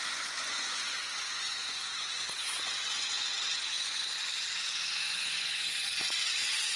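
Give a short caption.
Battery-powered toy train running on plastic track: the locomotive's small electric motor and gears whirr and the coaches' wheels rattle over the track joints.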